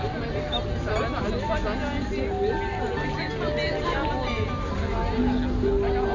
maybachufer, competing sounds - harpist & coffee2go
07.10.2008 12:15
today (market day) this place is occupied by a poor harpist. it's sunny, people are sitting around, having coffee and juice from the stand aside.
Berlin, 7 October 2008, ~12:00